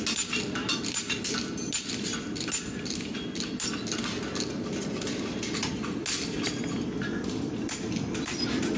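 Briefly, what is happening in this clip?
Farrier's hammer striking steel, in many irregular, ringing blows.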